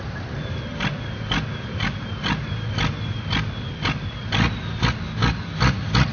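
Tractor diesel engine running steadily, with a train of sharp clicks that starts about half a second in at about two a second and quickens to about three a second.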